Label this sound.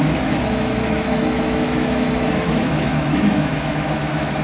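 3D printer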